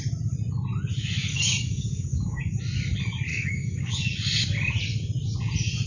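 Small birds chirping, many short calls overlapping throughout, over a steady low background hum.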